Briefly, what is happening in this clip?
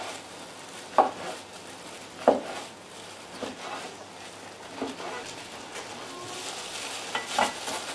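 Wide-bladed kitchen knife slicing squid on a cutting board: soft strokes through the flesh with a few sharper knocks of the blade on the board, over a steady hiss.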